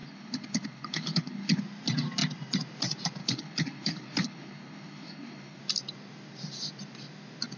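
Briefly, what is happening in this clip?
Typing on a computer keyboard.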